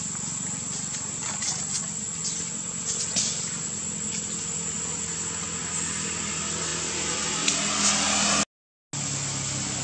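A motor vehicle engine running steadily, growing louder toward the end, with a steady high tone and scattered clicks over it; the sound cuts out briefly about eight and a half seconds in.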